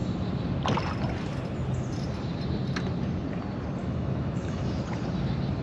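Steady low background noise around a small boat on the water, with a faint low hum; a sharp knock about a second in and a lighter click a couple of seconds later.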